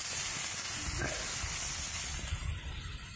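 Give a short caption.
Pot of food simmering on a wood fire, with a steady hiss and a couple of short crackles from the fire.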